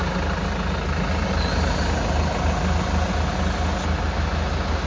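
A 100 hp tractor's diesel engine running steadily, powering the hydraulics of a tractor-mounted post driver, with a faint high whine for a couple of seconds in the middle.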